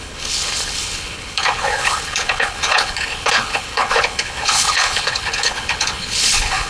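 Oil dipstick being worked loose and pulled from a snowblower's engine to check the oil: a run of sharp clicks and knocks, with a cloth rag rustling in between.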